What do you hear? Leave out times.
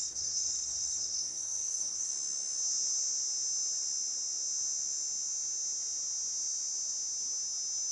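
Cicada singing.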